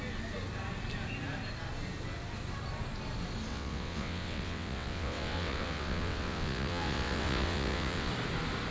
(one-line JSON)
{"title": "Sec., Wenhua Rd., Banqiao Dist., New Taipei City - Walking on the road", "date": "2015-07-29 15:27:00", "description": "Various shops, Footsteps and Traffic Sound", "latitude": "25.02", "longitude": "121.47", "altitude": "13", "timezone": "Asia/Taipei"}